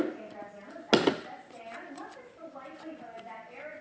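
Trading cards being flipped through and handled by hand, with one sharp snap about a second in, over low background talk.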